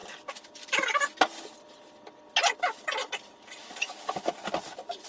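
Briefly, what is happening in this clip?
Plastic packaging bag crinkling and rustling in irregular bursts while the printer inside is pulled out of its cardboard box.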